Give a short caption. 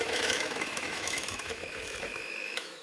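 AEG electric hand mixer switched on.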